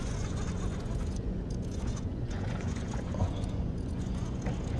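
Steady low background rumble with a few faint soft clicks from a baitcasting reel as a hooked bass is played on a bent rod.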